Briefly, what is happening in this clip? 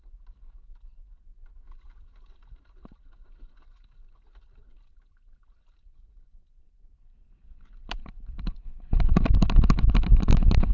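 Handling noise from an action camera strapped to a French Bulldog's harness: scraping, bumping and rustling as the dog moves.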